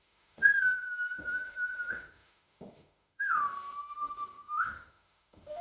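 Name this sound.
whistling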